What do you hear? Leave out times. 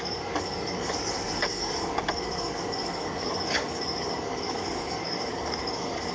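Metal hand tools clinking and a steel tool-chest drawer sliding and knocking, about ten sharp irregular clicks over steady background machinery noise with a faint high whine.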